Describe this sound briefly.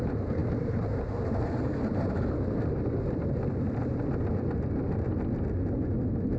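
Balder wooden roller coaster train running at speed along its wooden track: a loud, steady rumble of the wheels on the rails, with no let-up.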